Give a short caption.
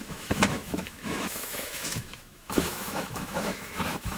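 Clothes rustling as they are pushed into a plywood storage box, with a few light knocks of hands and the lid against the wood.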